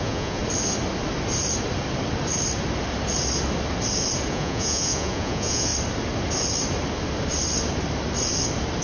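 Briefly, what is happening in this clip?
Juvenile common cuckoo begging for food.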